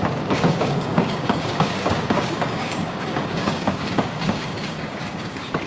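Narrow-gauge steam train of the Talyllyn Railway passing, its carriage wheels clicking and clattering irregularly on the track. The sound fades steadily as the train moves away.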